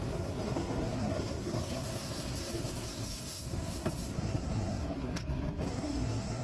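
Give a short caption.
Metal lathe running steadily, its spindle and chuck turning a cast iron flange blank, with a steady hum and a thin high whine.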